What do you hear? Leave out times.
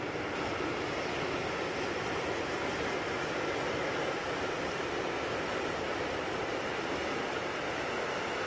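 Long freight train rolling past at speed: the wheels and wagon bodies of a rake of covered hopper wagons rumble and rattle over the rails.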